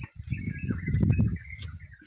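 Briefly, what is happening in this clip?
Steady, high-pitched insect chorus, with scattered chirps in the first two-thirds.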